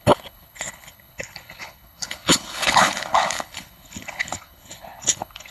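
Crunching and scraping of slushy ice and snow as a pike tip-up and its line are handled at a hole in the ice, loudest about two and a half seconds in.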